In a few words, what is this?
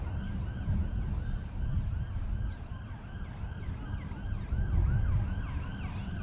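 siren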